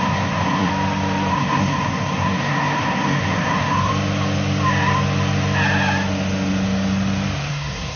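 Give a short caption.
Small SUV's engine held at high, steady revs through a burnout, its rear tyres spinning and smoking on the wet road.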